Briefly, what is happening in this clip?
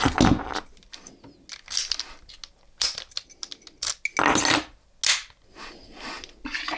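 American Lock 1100 brass padlock being picked up and handled.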